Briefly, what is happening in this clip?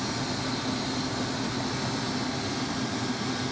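Helicopter engine and rotor running steadily, heard from inside the cabin: a steady whine over dense, even noise.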